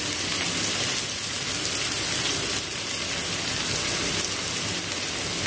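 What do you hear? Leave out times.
Garlic frying in oil in a pan.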